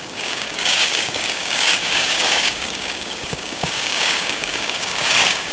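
A plastic bag rustling and crinkling in several short, faint bursts as raw meat is taken out and laid on the snow, with a couple of soft knocks.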